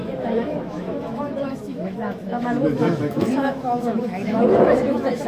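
Several people talking at once: overlapping chatter of voices, men's and women's.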